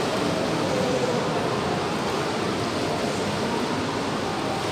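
Steady, even rushing background noise of a large indoor shopping mall hall, with no distinct events.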